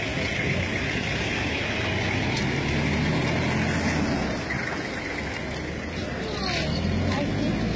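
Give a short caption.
Indistinct voices mixed with vehicle engine and traffic noise.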